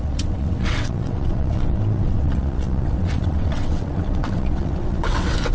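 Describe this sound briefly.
Steady low rumble of road and engine noise inside a moving car's cabin, with a few brief rustles of a paper fast-food package.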